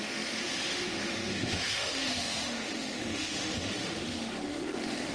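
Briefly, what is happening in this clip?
Speed Energy Formula Off-Road racing trucks running on the circuit, their engines revving up and down again and again as trucks pass one after another.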